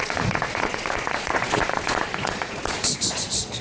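Audience applauding after a comedy punchline, the clapping thinning and dying away about three seconds in. A held pitched note begins right at the end.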